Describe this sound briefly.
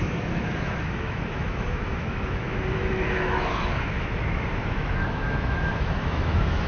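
Steady city road traffic noise with a low, rumbling undertone. A few faint, brief higher sounds rise over it now and then.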